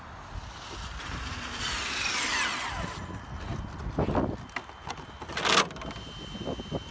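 Traxxas X-Maxx RC monster truck's 1600 kV brushless electric motor, run on 8S, whining at high speed, the pitch falling steadily over about a second, over a steady low rumble. Two short loud noises follow about a second and a half apart.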